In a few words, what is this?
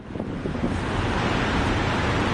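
traffic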